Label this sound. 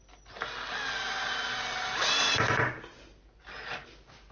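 cordless drill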